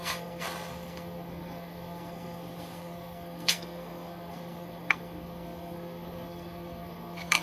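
A metal spoon clicking and tapping lightly against a bowl and tray while tomato sauce is spooned out: a few quick taps at first, then single ones every second or two, over a steady low hum.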